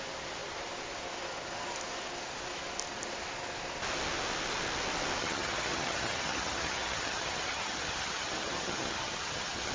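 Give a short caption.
Steady rushing noise of wind and sea water on the deck of a ship underway.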